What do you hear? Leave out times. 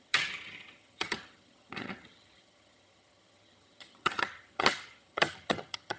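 Irregular light taps, knocks and scrabbling of a kitten playing on a carpeted cat tree and batting at its toys. The taps come in short flurries with pauses.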